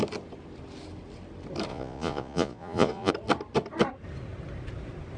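Kitchen knife cutting on a plastic chopping board: a few cuts through tomato at the start, then a quick run of even chopping strikes, about four or five a second, through a pile of leafy herbs.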